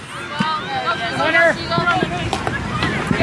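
Field hockey sticks hitting the ball: three sharp cracks, one at the start, one half a second later and one about two and a half seconds in, amid distant shouting voices of players.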